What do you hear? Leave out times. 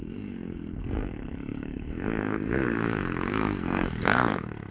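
Pit bike engine revving up and down over and over as it is ridden round a dirt track.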